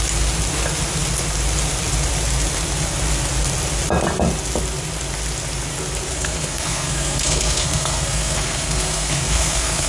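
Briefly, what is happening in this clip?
Noodles and shredded vegetables sizzling in a non-stick wok while being stirred and tossed with a slotted spatula. A steady frying hiss runs under scattered clicks and scrapes of the spatula on the pan.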